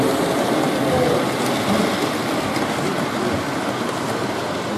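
Model train running on an exhibition layout: a steady rumble of wheels on track with faint light clicks, over the even hubbub of an exhibition hall.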